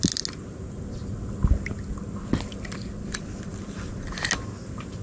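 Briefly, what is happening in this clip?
A few sharp clicks and knocks from a spinning rod and reel being handled.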